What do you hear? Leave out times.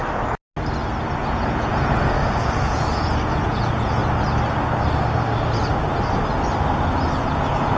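Outdoor motor-traffic noise.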